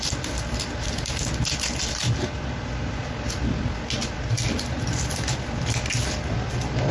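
Dry, papery onion skin crackling as it is peeled off by hand, in scattered irregular crisp crackles.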